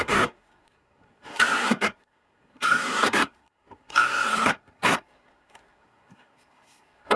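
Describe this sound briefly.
Workshop handling noises: scattered knocks and clunks of the dust extractor's parts and wooden pieces being moved.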